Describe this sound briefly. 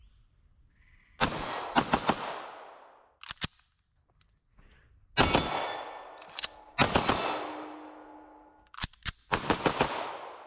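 Ported 9mm CZ Shadow 2 Compact pistol fired in rapid strings of a few shots each, with short pauses between strings and an echo trailing each string.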